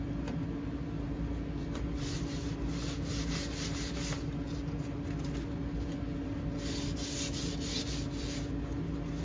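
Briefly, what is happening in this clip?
Coarse-grit sandpaper rubbed by hand in quick back-and-forth strokes along a wooden shovel handle, stripping off its weathered varnish. The sanding comes in long spells.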